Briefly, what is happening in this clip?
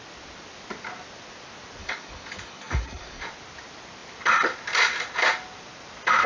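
Nerf foam-dart blaster being cocked and fired over and over.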